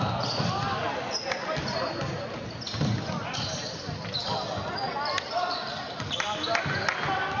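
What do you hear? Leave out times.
Echoing gym sounds of a basketball game: indistinct voices calling out on and around the court, with a basketball bouncing on the hardwood floor.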